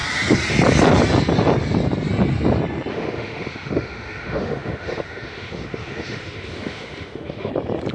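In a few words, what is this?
jet aircraft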